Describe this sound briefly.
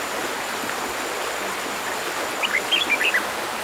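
Stream water running steadily, with a few short bird chirps now and then.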